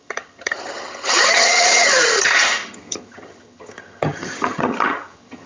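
Cordless drill-driver backing out a small screw: its motor whines steadily for about a second, then winds down in pitch and stops with a sharp click. Light clicks and rattles of plastic parts follow as the pedal housing is opened.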